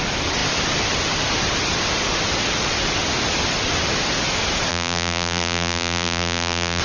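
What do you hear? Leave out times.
Loud, steady static-like hiss, unchanging and brightest in the treble, with no rhythm or distinct events.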